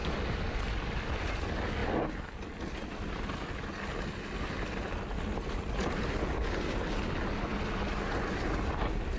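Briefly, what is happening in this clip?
Steady rush of wind on the microphone and tyre noise from a mountain bike rolling over a dirt singletrack, with frequent short knocks and rattles from the bike going over bumps.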